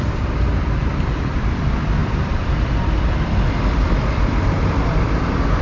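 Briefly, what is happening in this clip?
Street traffic noise with a steady low rumble.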